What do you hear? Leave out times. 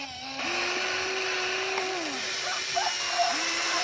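Electric motors of a remote-control toy excavator whining as its boom, arm and bucket move, the pitch stepping up and dipping each time a motion starts or stops.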